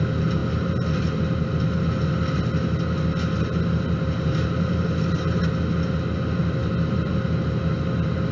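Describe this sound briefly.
A heavy-equipment diesel engine running steadily at a constant speed.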